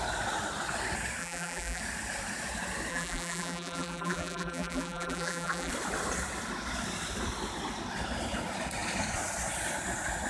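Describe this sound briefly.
Steady rush of a small waterfall pouring into a river pool.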